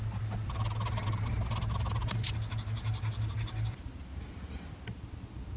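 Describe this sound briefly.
Scratchy scraping and rubbing on wood as crumbly debris is cleaned off the tenon of a wooden stool leg.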